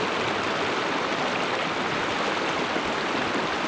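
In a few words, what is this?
river rapid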